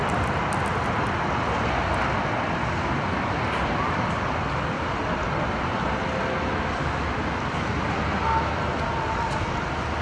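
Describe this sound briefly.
Steady wash of distant city traffic, with a few faint, brief higher tones late on.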